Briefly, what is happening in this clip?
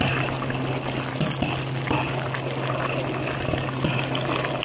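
Chicken stew in tomato sauce simmering in a pan, bubbling with sharp pops and clicks here and there over a steady low hum.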